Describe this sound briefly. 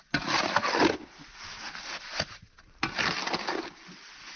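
An irregular run of sharp knocks and cracks from hard objects.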